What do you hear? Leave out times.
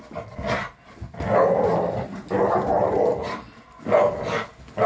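Rhodesian Ridgeback barking repeatedly in short, sharp barks.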